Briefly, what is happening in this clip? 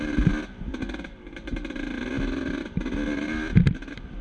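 A 1989 Yamaha YZ250WR two-stroke dirt bike being ridden.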